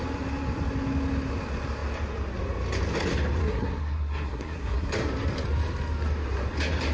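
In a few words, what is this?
garbage truck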